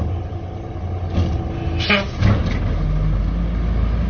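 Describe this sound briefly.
Peterbilt 310 garbage truck with an Amrep automated side-loader arm working a curbside cart. The diesel engine revs up and down to drive the hydraulic arm.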